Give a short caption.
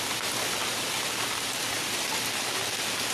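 Water drops pattering steadily, with scattered sharper drips: rain falling or dripping through the forest.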